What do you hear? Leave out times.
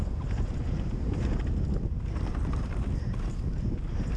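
Wind buffeting the microphone of a mountain biker's action camera during a fast downhill run, a loud, constant low rumble. Over it come frequent knocks and rattles from the bike running over gravel, a wooden berm and roots.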